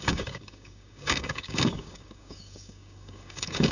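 A landed bass flopping on a plastic fish-measuring board in a kayak, giving separate knocks and thumps: one near the start, two in the middle, and a cluster near the end.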